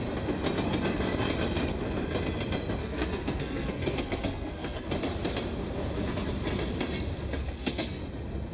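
Freight train cars (covered hoppers and a gondola) rolling past close by: a steady rumble with rapid, irregular clicking of the wheels on the rails. The sound dips briefly just before the end.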